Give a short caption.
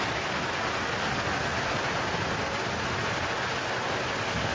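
Limestone crushing plant running, with belt conveyors carrying crushed stone: a steady, even mechanical noise with no distinct rhythm or single impacts.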